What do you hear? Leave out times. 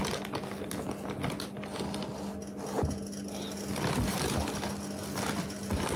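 Thin plastic bag crinkling and crackling in irregular bursts as a cat shifts inside it and a plastic toy rake prods it, with a few brief pauses.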